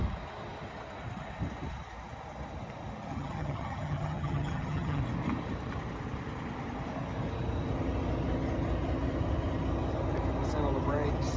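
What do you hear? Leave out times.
Detroit Diesel Series 60 12.7-litre truck engine idling steadily, a continuous low rumble heard from behind the cab.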